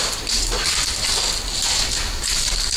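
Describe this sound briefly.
Footsteps crunching and scraping on a debris-strewn floor in irregular, uneven strokes, over a low rumble.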